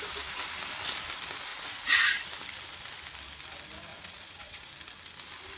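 Quinoa tortilla batter sizzling in a hot, lightly oiled frying pan as it is spooned in, a steady hiss that fades a little towards the end. A brief louder burst comes about two seconds in.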